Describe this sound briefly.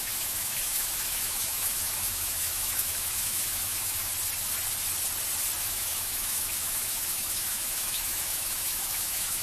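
Heavy rain pouring steadily onto a flat rooftop and the trees around it: a dense, even hiss with no letup.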